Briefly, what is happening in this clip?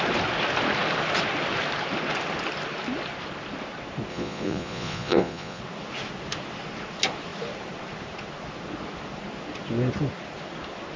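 Small fishing boat on the water.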